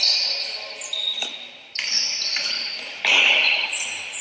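Indoor basketball game sounds: a ball bouncing on the court and other knocks and squeaks, echoing in a large hall, with a sudden louder surge of court noise just after three seconds.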